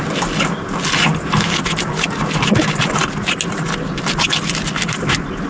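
Fork mashing ripe bananas in a steel bowl: faint, irregular taps and scrapes of the fork against the metal, with one sharper clink a little past halfway.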